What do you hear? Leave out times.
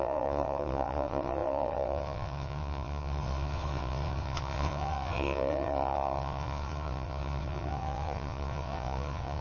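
Combine harvester engines running in a demolition derby arena: a loud, steady low rumble, with voices heard over it now and then.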